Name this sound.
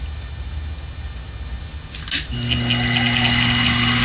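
lathe motor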